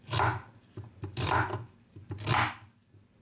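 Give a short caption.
Light clatter of a plastic bowl and lid being handled on a counter, with a steady hum under it for a while.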